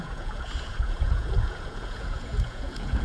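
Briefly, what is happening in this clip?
Underwater sound of a scuba diver's regulator breathing: a few short hissing inhalations and irregular rumbling gurgles of exhaled bubbles.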